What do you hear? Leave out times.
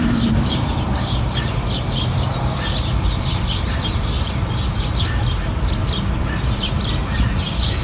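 Many birds chirping in quick short calls throughout.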